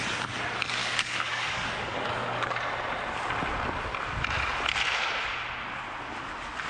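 Ice hockey skates scraping and carving on ice, with a few sharp stick or puck clicks, the clearest about a second in.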